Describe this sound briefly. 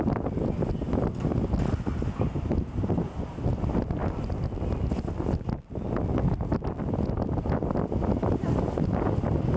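Wind buffeting the camera's microphone.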